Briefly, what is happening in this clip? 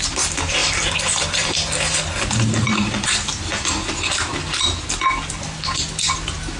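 Close-up eating sounds: wet chewing of stewed glass noodles and meat, with many short clicks of wooden chopsticks against a ceramic bowl.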